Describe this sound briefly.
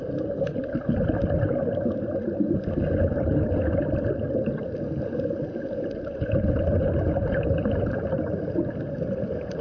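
Muffled underwater rumble recorded below the surface.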